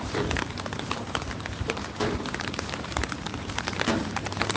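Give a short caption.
Rain falling on an umbrella canopy just overhead: a dense, irregular pattering of small ticks.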